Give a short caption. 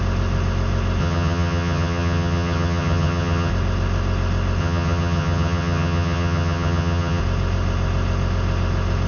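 Cat 315C L excavator's diesel engine idling steadily, heard from inside the operator's cab, with a constant low hum and no changes in speed.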